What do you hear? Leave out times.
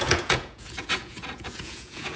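Cardboard box being opened by hand.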